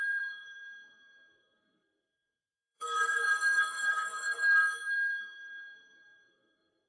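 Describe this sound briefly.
Old telephone's bell ringing.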